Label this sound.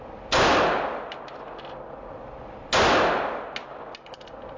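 pistol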